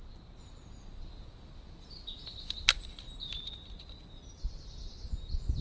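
Crow feeding at a seed tray: one sharp tap about three seconds in and a few low knocks near the end, over faint small-bird chirping and a steady high whine.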